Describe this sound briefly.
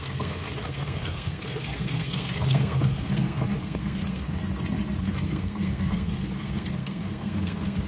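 Bathtub tap running steadily, water pouring into the tub and over hands washing a small animal.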